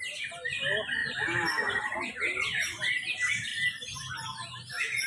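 Many caged white-rumped shamas (murai batu) singing at once, a dense tangle of overlapping whistles, chirps and quick falling notes.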